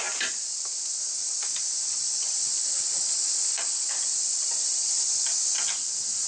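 A few sharp clicks and knocks as the charging hose's quick-coupler is pushed and snapped onto a car air conditioner's low-pressure service port. A steady high insect drone runs underneath throughout.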